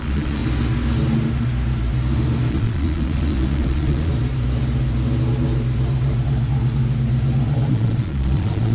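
Supercharged 4.6-litre V8 of a 2003 Mustang Mach 1 running at a steady cruise under way, with road rumble. The newly fitted 6R80 automatic is running cool and well.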